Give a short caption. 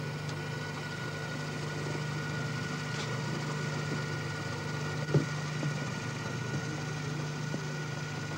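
Steady low hum with an even hiss and a faint steady high tone, the background noise of an old 1980s videotape soundtrack.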